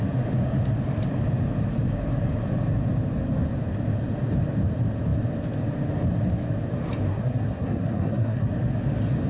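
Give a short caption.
A 71-931M "Vityaz-Moscow" low-floor tram under way, heard on board: a steady running rumble of wheels on rail.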